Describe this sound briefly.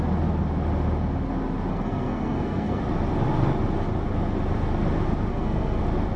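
Hino PA-KR234J1 route bus's diesel engine running under way, heard from inside the cabin with road noise, its pitch shifting as the bus changes speed.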